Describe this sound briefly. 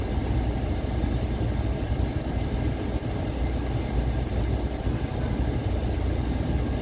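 Steady low rumble of a car heard from inside the cabin.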